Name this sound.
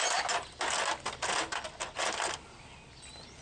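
hand tool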